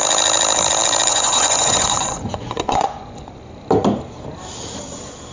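Toy mini washing machine's small electric motor running, a steady high whine that stops about two seconds in. Then a sharp click and, a second later, a few knocks from the plastic machine being handled.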